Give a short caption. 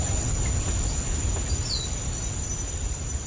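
Rural forest ambience: insects droning steadily at a high pitch.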